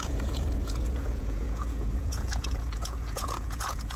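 Dog crunching dry kibble, irregular crisp crunches that come thicker in the second half, over a low steady rumble.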